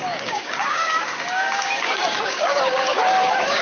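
Chatter of several people talking at once, their voices overlapping into a general babble.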